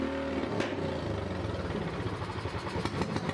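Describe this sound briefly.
Predator 212 single-cylinder engine with a Mikuni carburetor, set up to run on alcohol, running steadily and revved up and back down several times on the throttle.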